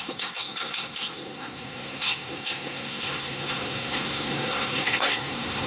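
Metal hibachi spatula clacking rapidly on the steel teppanyaki griddle, about five strikes a second, for the first second. Then vegetables sizzle in a steady loud hiss on the hot plate, with an occasional scrape or tap of the spatula.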